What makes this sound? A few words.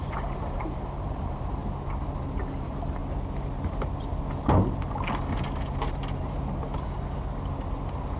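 boat hull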